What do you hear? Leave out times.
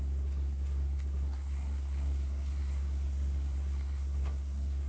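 Scania R tractor unit's diesel engine idling, a steady deep rumble with no change in speed.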